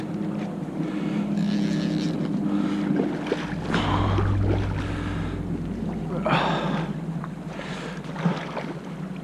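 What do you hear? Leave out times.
Flowing creek water and wind on the microphone, with a few splashes from a hooked fish thrashing at the surface.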